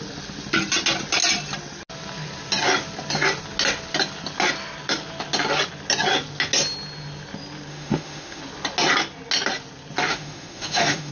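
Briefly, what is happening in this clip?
Metal ladle stirring and scraping thick, nearly set rose apple jam in a metal pressure-cooker pan. It makes frequent irregular clicks and knocks of metal on metal.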